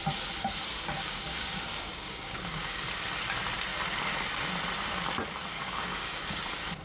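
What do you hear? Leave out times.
Sliced onion and minced garlic sizzling in hot olive oil in a nonstick frying pan, stirred with chopsticks that clack against the pan.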